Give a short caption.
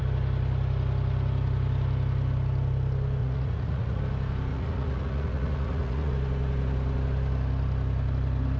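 A 1974 Ford 3550 industrial tractor's engine running steadily.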